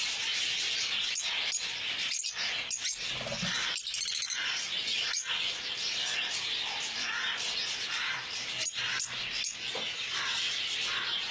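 A colony of lovebirds (masked and Fischer's) chattering with a dense, continuous twitter of high chirps, broken by a few sharp clicks.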